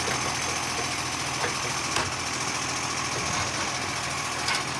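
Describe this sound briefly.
Iveco side-loader garbage truck's diesel engine running as it pulls up close, growing louder.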